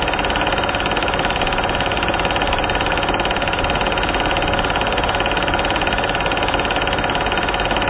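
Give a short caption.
A steady mechanical hum with many fixed tones and an even rush beneath, holding the same pitch and level throughout.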